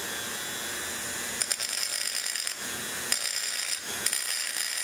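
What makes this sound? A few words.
metal punch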